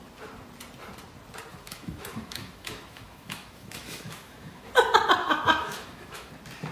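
A Rottweiler's claws clicking on a hardwood floor as it trots about. About four and a half seconds in comes a short burst of a person's laughter, the loudest sound here.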